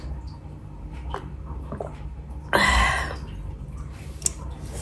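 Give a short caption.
A few small swallowing clicks as water is drunk from a glass.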